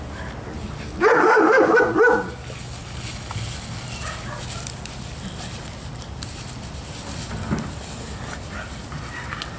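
A dog barking: a quick run of several short barks lasting about a second, starting about a second in.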